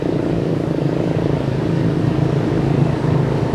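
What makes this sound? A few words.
engine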